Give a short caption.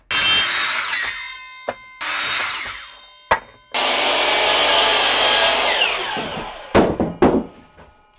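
Power tools cutting wood.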